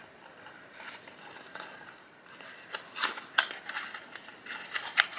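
Small cardboard skincare box being opened by hand: the tuck flap is worked loose, giving a few sharp clicks and short crinkles of card and paper, the loudest a little past the middle and near the end.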